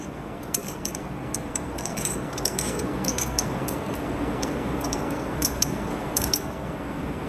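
Glassware clinking: a glass boiling tube and forceps tapping lightly on a glass beaker, many short high clicks scattered through, over a steady hiss and hum of room noise.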